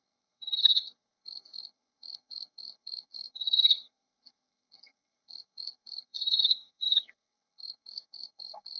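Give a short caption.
Katydid calling.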